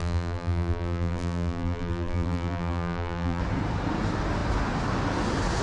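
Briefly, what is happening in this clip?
Street traffic noise with a steady hum throughout.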